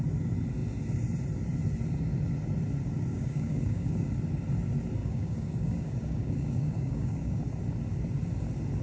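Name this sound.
gas burner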